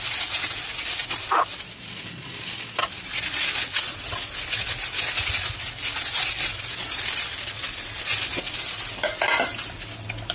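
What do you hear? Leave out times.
Kitchen handling sounds: a knife and spoon clinking and scraping against a stainless-steel bowl as mango and banana pieces are cut and added.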